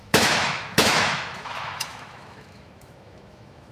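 Two shotgun shots fired at a pair of clay skeet targets, about two-thirds of a second apart, each ringing out with a long echo. A fainter sharp click follows about a second later.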